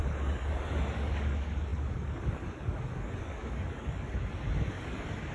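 Wind buffeting the phone microphone with a low rumble, strongest in the first half, over a steady wash of surf on a sandy beach.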